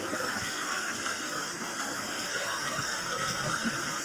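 Steady rush of a shallow river flowing over rocks, with a few faint soft sounds of eating by hand.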